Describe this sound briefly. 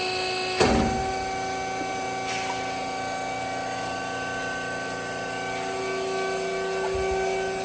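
Steady electric machine hum made of several steady tones.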